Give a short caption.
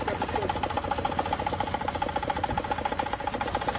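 A car engine running steadily at idle, with a rapid, even pulsing.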